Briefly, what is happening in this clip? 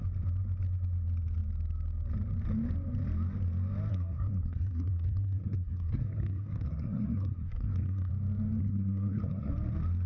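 CF Moto Gladiator X8 ATV's V-twin engine running hard as the quad is ridden, a steady low drone whose pitch rises and falls a little with the throttle.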